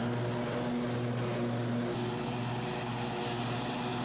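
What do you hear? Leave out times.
Zero-turn riding lawn mower's engine running while mowing, a steady drone.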